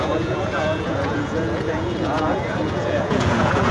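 Bystanders' voices talking over outdoor road noise, with a louder rush of noise near the end.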